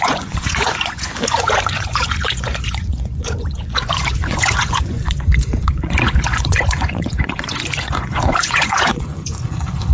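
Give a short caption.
Shallow river water sloshing and splashing around hands as a plucked chicken carcass is rinsed and cut in it, with small irregular splashes and clicks.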